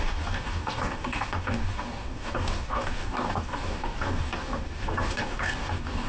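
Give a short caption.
Hand tap being turned with a tap wrench, held square by a guide in the milling machine, cutting threads in a metal frame plate: a run of faint, irregular clicks and ticks.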